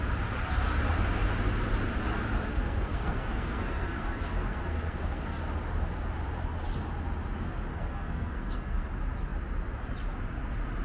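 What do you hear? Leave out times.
Street ambience: a steady low traffic hum.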